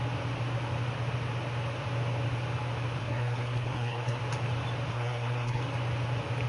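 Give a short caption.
Steady mechanical hum and hiss, like a fan running, with a strong low hum and a few faint clicks.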